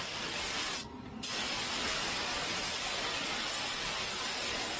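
Compressed-air blow gun blasting a steady hiss of air into a transaxle housing, let off briefly about a second in and then squeezed again.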